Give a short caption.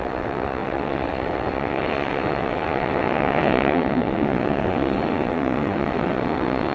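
Boeing 737-400's twin CFM56-3 turbofan engines at takeoff power as the airliner climbs out.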